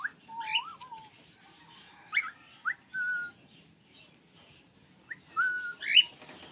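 Cockatiel whistling and chirping in short clusters of clear notes, some quickly rising and some held level.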